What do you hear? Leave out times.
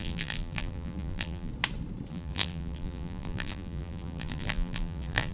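Wood fire burning in a fireplace: a steady low rush of flames with frequent, irregular crackles and pops from the logs.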